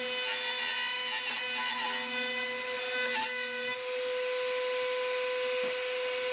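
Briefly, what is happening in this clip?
Table-mounted router running steadily with a constant whine while its bit cuts along the edge of a curved wooden board fed past the fence, the cutting noise rising and falling as the wood moves.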